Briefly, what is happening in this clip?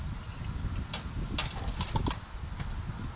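Air hose and fittings being handled.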